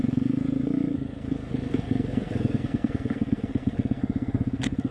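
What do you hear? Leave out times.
Small dirt bike engine running while ridden, its revs rising and falling with the throttle, with a fast pulsing exhaust beat.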